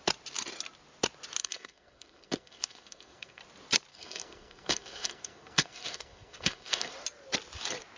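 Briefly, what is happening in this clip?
Short-handled spade chopping repeatedly into rock-hard, dry soil.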